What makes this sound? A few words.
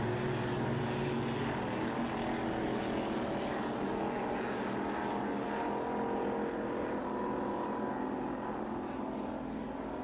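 race boat engine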